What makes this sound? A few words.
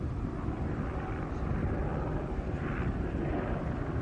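helicopter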